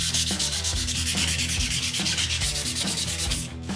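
Hand sanding with sandpaper: rapid, evenly spaced back-and-forth rubbing strokes that stop shortly before the end.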